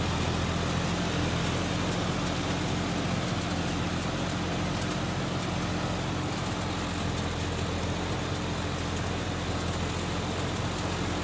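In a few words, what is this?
tractor engine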